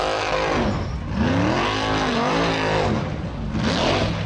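A Formula Offroad buggy's engine revving hard under load as it claws up a steep dirt cliff, the pitch sweeping up and falling back several times.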